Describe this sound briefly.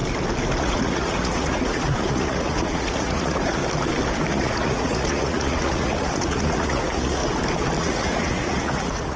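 Stream water running steadily over rocks.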